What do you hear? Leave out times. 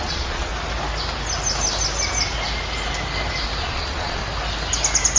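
Songbirds calling over a steady rush of running water.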